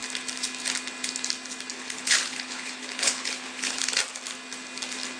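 A trading-card pack's wrapper being torn open and crinkled by hand: irregular crackling and rustling, with a few louder crackles around the middle.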